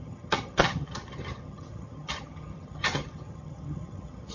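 A serving utensil clacking and tapping against a frying pan and plates as food is dished out: a quick run of sharp clacks about half a second in, then a few single knocks.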